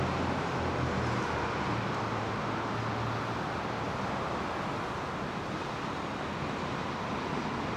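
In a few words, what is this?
diesel locomotive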